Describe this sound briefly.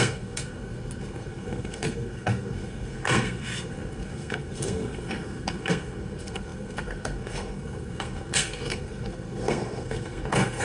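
Plastic snap clips of a Lenovo IdeaPad 3 laptop's bottom cover clicking loose one after another as a plastic pick is worked along the seam. The sharp clicks come at irregular intervals, with several louder snaps among fainter ticks.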